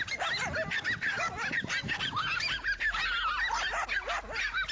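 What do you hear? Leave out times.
A pack of dogs barking rapidly and continuously, several voices overlapping, at a cornered lizard.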